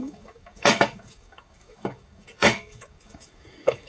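A few sharp metal clicks and knocks, spaced about a second apart, as an aluminium crankcase side cover is worked by hand onto a small engine's crankshaft. The cover is a tight fit because its bearing is just barely not quite the right size.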